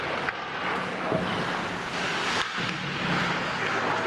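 Ice hockey play in a rink: a steady scrape of skates on the ice amid general arena noise, with a sharp clack about half a second in and another a little past two and a half seconds.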